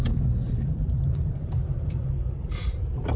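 Steady low engine and road rumble of a car being driven, heard from inside the cabin, with a few faint clicks and a brief hiss about two and a half seconds in.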